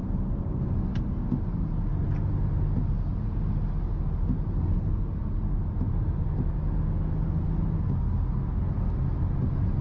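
BMW F30 328i's turbocharged four-cylinder N20 engine running while driving, heard from inside the cabin over road and tyre noise, its pitch holding fairly steady with small shifts.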